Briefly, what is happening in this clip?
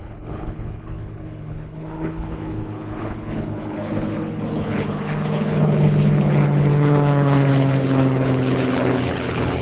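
Propeller engines of three aerobatic biplanes flying in formation.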